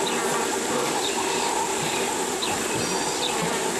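Flies buzzing steadily around a buffalo carcass, with a few short high chirps now and then.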